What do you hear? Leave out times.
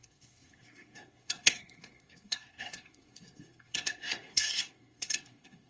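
A large screwdriver prying a large-diameter steel snap ring out of its groove in an aluminium Ford E4OD transmission case: irregular metallic scrapes and clinks of metal on metal.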